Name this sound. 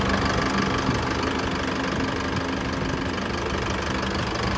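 truck engine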